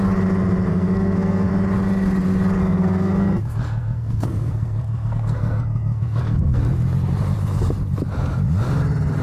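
Snowmobile engine running at a steady high speed. About three and a half seconds in, its pitch drops and it gets a little quieter, then it climbs again near the end.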